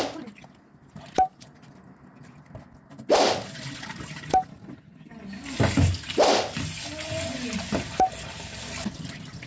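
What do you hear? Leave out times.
Several sharp knocks and clinks, a few of them ringing briefly like crockery or metal.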